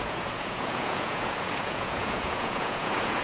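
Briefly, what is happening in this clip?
Rain pouring down steadily, an even hiss with no breaks.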